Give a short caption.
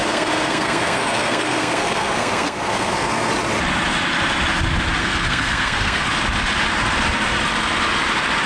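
John Deere farm machinery at field work: a heavy diesel engine running under load with a steady rush of working noise. The sound changes abruptly several times, as from one shot of the machines to the next.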